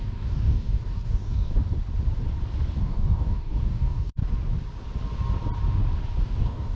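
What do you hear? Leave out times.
Wind buffeting the onboard camera's microphone on a fast-sailing F18 catamaran, with water rushing and hissing past the hulls in surges. A thin, steady high hum runs underneath throughout.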